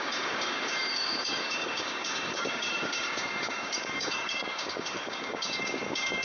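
Railroad grade-crossing bell ringing in rapid, even strikes, about four a second, while the crossing gates rise and the signals still flash. The last rumble of the passing freight train fades out at the start.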